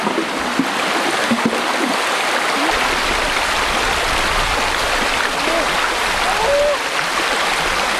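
Shallow river running over rocks, a steady rush of water, with splashing around the start and a few short chirps in the middle.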